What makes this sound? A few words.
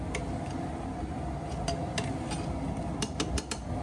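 kitchen utensils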